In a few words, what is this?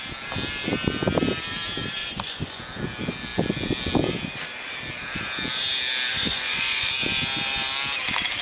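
motorcycle engine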